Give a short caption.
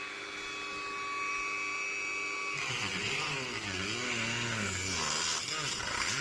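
Dremel rotary tool with a small cutting blade spinning up to a steady high whine.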